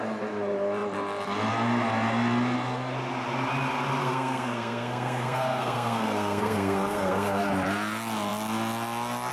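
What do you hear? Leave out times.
Small race car's engine revving hard and dropping back again and again as the car accelerates and brakes between slalom cones, its pitch rising and falling many times.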